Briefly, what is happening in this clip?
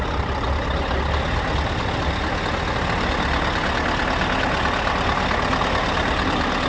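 Scania R tractor unit's diesel engine idling steadily, a continuous low rumble.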